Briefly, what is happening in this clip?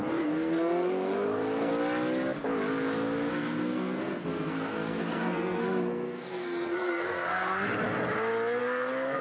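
BMW Z4 GT3 race car's V8 engine under hard acceleration, revving up over and over with a sharp drop in pitch at each gear change.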